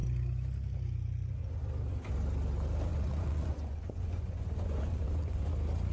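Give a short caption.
1944 Willys Jeep's four-cylinder flathead engine running as the Jeep drives over a rocky dirt trail.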